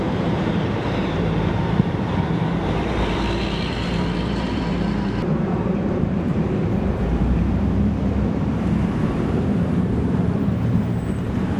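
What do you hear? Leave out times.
Steady vehicle noise: a low rumble under a constant hiss, with a faint whine that slowly rises and falls.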